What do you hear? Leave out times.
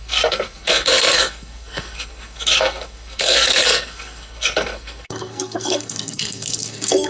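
A stainless-steel pet bowl clattering and scraping on a wooden floor as a cat paws at it, in a string of irregular metallic knocks.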